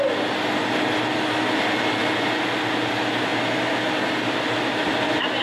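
Steady hum and hiss of running workshop machinery, with a constant low tone.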